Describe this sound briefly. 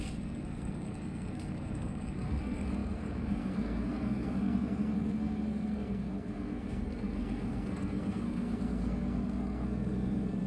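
Diesel engine of a Solaris Urbino 18 III articulated bus running, a steady low rumble whose pitch and loudness rise and fall slightly.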